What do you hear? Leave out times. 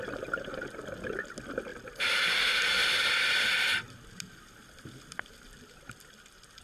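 Scuba diver breathing through a regulator underwater.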